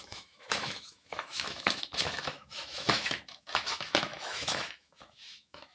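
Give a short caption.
Cardboard mailer envelope being torn open and handled.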